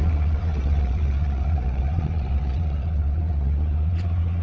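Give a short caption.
Tata Ace Gold pickup's engine idling steadily. A few sharp knocks break in.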